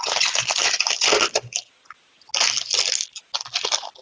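Trading cards being flipped through and slid against one another by hand, in two stretches of dry rustling and scraping.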